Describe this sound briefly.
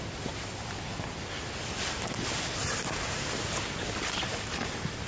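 Footsteps of a person walking slowly and unevenly through brush.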